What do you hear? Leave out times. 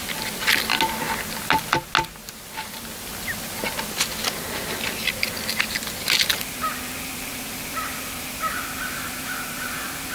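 Hands working paracord and a folding pocketknife: small rustles and clicks.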